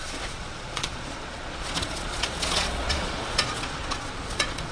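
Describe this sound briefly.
Sweet pumpkin hotteok frying in oil on a flat griddle, sizzling steadily. Metal tongs click against the griddle many times as the pancakes are lifted and turned.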